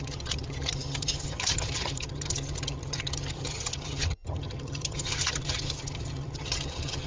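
Close-up eating sounds of a cheeseburger: biting and chewing, with the paper wrapper crinkling in the hands, over a steady low hum. The sound cuts out for an instant a little past four seconds in.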